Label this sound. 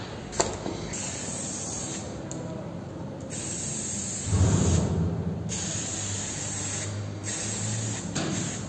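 spray can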